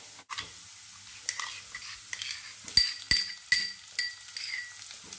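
Chopped onion frying faintly in oil in a stainless steel kadhai, with four or five sharp, ringing metal clinks against the pan about two and a half to four seconds in as crushed green chilli and garlic go in.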